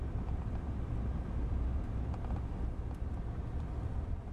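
A car or truck driving slowly, its steady low engine and road rumble heard from inside the cabin.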